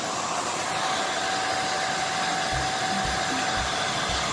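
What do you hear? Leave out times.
Handheld hair dryer blowing steadily on a dog's wet fur, with a steady whine over the rush of air.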